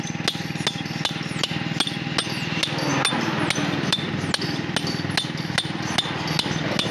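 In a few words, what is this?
hammer and chisel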